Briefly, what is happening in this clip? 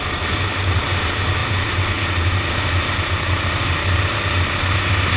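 Go-kart engine running steadily, heard from on board the kart as it laps the circuit, with little rise or fall in pitch.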